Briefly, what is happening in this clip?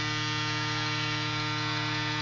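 Steady electrical mains hum in the audio feed, several fixed low tones held without change, with a faint hiss above it.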